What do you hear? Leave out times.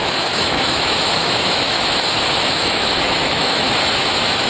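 Steady rushing noise of airflow and the electric motor and propeller of an FPV Raptor RC plane in flight, picked up by its onboard GoPro Hero2.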